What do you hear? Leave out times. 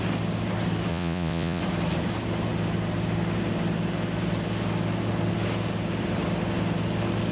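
Komplet compact recycling machine running steadily while it processes material into fine grit.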